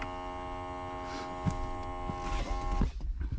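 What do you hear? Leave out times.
Mercedes-Benz G63 (W463) seat-bolster air pump running with a steady electric hum, working as it should.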